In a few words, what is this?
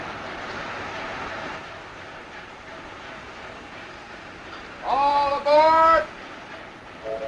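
steam train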